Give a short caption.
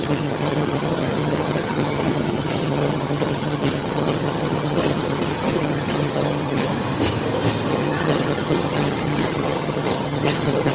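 Passenger coaches of an express train rolling slowly past a platform as it pulls out: a steady rumble with wheels clicking over rail joints.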